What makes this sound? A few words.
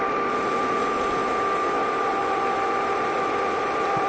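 metal lathe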